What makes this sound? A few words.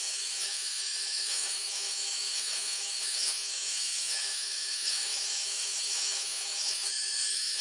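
hair dryer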